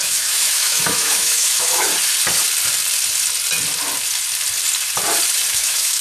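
Sliced onions sizzling steadily in hot oil in a nonstick frying pan, stirred with a spatula that scrapes and knocks against the pan about half a dozen times.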